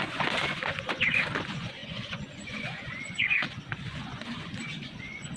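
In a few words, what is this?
footsteps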